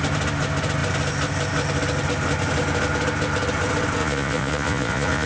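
Two-stroke engines of two late-1970s Ski-Doo Blizzard snowmobiles idling together, steady and even.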